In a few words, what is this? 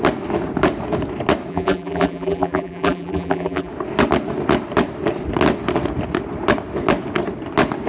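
fireworks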